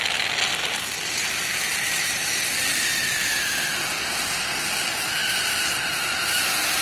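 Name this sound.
fire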